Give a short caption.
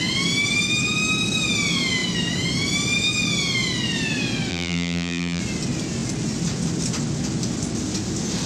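Steelworks melt-shop noise: a loud, steady industrial rush and rumble while molten steel is poured from a ladle.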